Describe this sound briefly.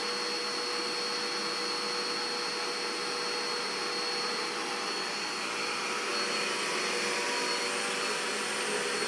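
Vacuum cleaner running steadily, a continuous rush of air with a constant high motor whine.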